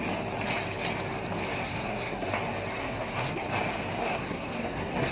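Chicken in oyster sauce sizzling in a wok as a wooden spatula stirs it: a steady hiss of frying with the soft sounds of stirring.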